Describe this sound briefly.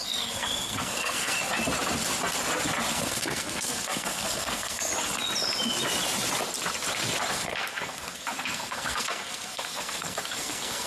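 A herd of wild boars feeding and rooting through leafy greens: steady crunching, rustling and snuffling, with an occasional short call.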